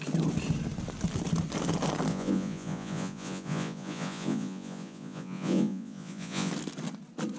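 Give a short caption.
Foil-covered insulated flexible ventilation duct crinkling and crackling irregularly as it is handled and worked onto a round duct spigot.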